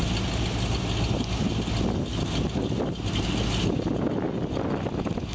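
Self-propelled hay baler's engine running steadily as it drives off across the field.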